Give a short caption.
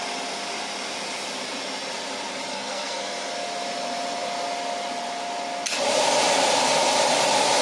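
Pellet burner's blower fan running steadily at minimum speed, with a faint whine that comes and goes.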